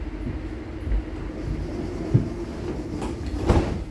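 Cologne light-rail tram car running, heard from inside the passenger compartment: a steady low rumble and hum, with a few short knocks and a louder clatter near the end.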